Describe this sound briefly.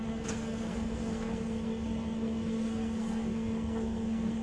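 Steady electric machine hum of commercial bakery equipment.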